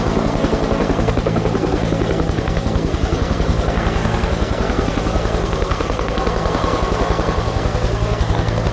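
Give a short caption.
Helicopter in flight: a steady, rapid rotor chop over an even engine hum, with no change in rhythm.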